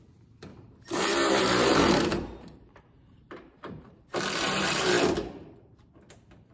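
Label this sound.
power ratchet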